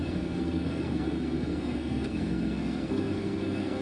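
Steady low roar and hum of a commercial kitchen's gas range burning under a stockpot, with the kitchen's ventilation running; no sharp sounds stand out.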